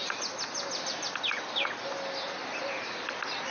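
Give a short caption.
Birds calling: many brief, high chirps scattered throughout.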